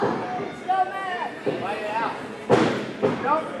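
Heavy thud of a body hitting the wrestling ring about three seconds in, the loudest sound, with two weaker thuds before it, under shouting voices from the crowd.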